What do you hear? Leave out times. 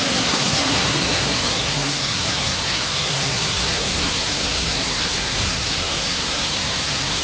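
Kärcher K4 electric pressure washer running, its lance spraying water at a car: a steady loud hiss of spray over the constant hum of the pump motor.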